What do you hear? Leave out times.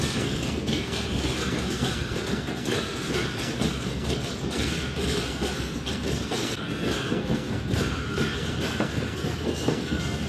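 A Newari procession band's drums and cymbals, played loudly and without a break in a dense, clattering rhythm.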